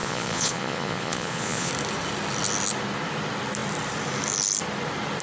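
High-voltage arc from a flyback transformer driven by fluorescent lamp ballasts, drawn to a hand-held metal tip: short, sharp crackles and snaps at irregular intervals, with one slightly longer sizzle about three-quarters of the way through. A steady low hum sits underneath.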